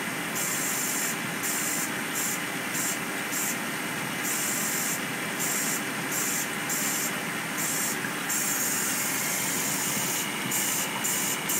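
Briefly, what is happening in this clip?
Steady hiss of air bubbling up through a water-filled clear tube fed by an air hose.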